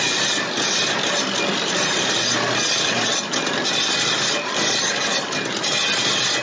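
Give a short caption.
Large manual lathe turning a huge spoked gear blank, the cutting tool scraping steadily against the rotating metal rim with a rasping, crackling noise.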